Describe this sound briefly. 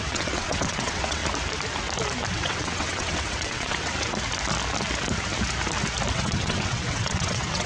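Rain falling steadily on broad leaves and undergrowth: a constant patter with many separate drops ticking sharply and irregularly close by.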